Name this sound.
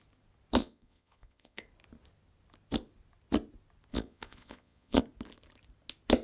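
slime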